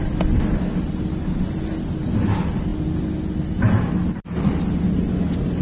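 Steady high-pitched chorus of insects in a rice field, cutting out briefly about four seconds in.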